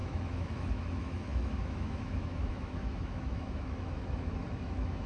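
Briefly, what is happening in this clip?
Steady low rumble with a faint hiss: outdoor urban background noise.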